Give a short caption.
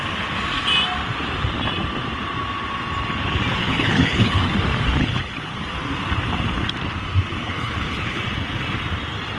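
Traffic and road noise from a moving vehicle on a city road: a steady rush of engines and tyres from the vehicle and the traffic around it.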